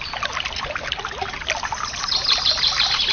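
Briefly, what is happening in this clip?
Water from a hand-worked miniature hand pump pouring through a tube into a small plastic pond.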